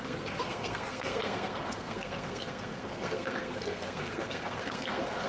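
Canal water lapping and trickling, with many small scattered splashes and drips.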